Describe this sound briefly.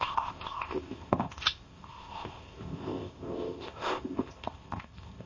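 Close-up chewing and crunching of soft, powdery cotton ice, in irregular crunchy bites with many short sharp clicks. The clicks are likely a metal spoon against a plastic bowl.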